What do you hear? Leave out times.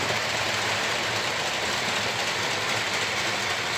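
Several H0-scale model trains running on the layout's track.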